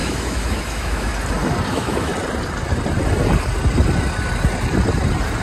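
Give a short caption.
Road traffic and the running engine of an open-top tour bus, heard from its upper deck as it drives along city streets.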